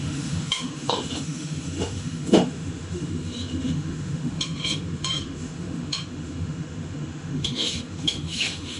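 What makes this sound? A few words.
cooking utensil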